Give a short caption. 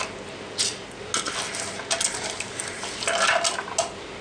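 Soaked rice and chana dal scraped by hand off a steel plate into a steel mixer-grinder jar: irregular clinks and taps of steel on steel as the wet grains slide and drop in.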